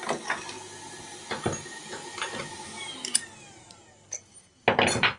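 Light clinks and taps of small hard tools being handled on a workbench, a few scattered knocks, then a louder clattering rustle near the end.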